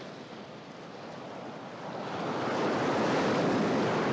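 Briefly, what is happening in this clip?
Ocean surf washing.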